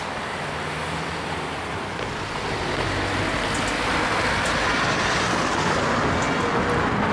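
Road traffic crossing the level crossing: a van and cars driving past close by, the engine and tyre noise swelling and loudest about four and a half seconds in as a car passes nearest.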